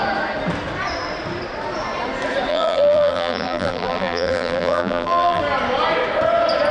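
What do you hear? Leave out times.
Basketball being dribbled on a hardwood gym floor, the bounces echoing in a large hall, with short high squeaks from players' sneakers.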